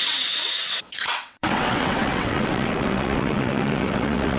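Steady, high hiss of dental equipment working in a patient's mouth, cutting off about a second in. After a brief swish, the even hubbub of a busy pedestrian street follows.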